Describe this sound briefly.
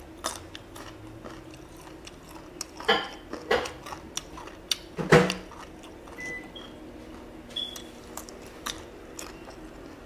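A person chewing crunchy raw vegetables close to the microphone: irregular crunches and wet mouth clicks.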